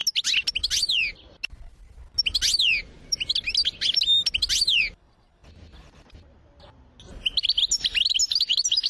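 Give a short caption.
European goldfinch singing: bursts of quick twittering, swooping notes, separated by short pauses.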